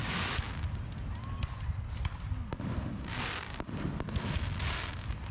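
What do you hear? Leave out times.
Aerial fireworks display: shells bursting overhead in a rapid, irregular run of sharp bangs, many in quick succession.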